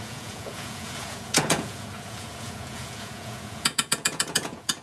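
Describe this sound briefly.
Wooden spatula knocking and scraping against a frying pan while stir-frying onion in black bean sauce: a couple of single knocks.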